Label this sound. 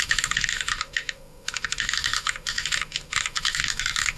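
mechanical keyboard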